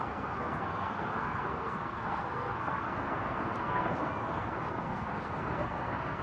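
Steady roar of jet airliner engines at an airport, with a faint high whine coming in about four seconds in.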